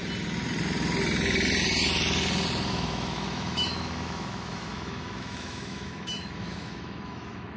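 A motor vehicle passing close by on the road, getting louder to a peak about two seconds in and then fading away, over a steady low engine and traffic hum.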